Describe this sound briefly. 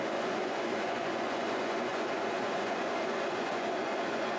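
DB electric locomotive running steadily at close range.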